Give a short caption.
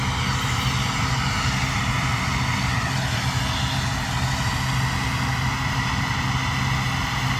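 Bizon Rekord combine harvester's diesel engine running at a steady pitch.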